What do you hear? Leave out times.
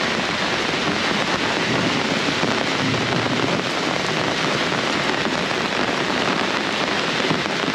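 Heavy rain falling steadily: a dense, even hiss of rain hitting the ground and surfaces, flecked with the fine ticks of individual drops.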